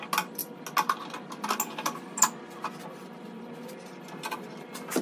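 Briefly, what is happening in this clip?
Irregular light clicks and knocks of a metal clamp and wooden boards being handled and set against a wooden cabinet, a dozen or so sharp taps at uneven intervals.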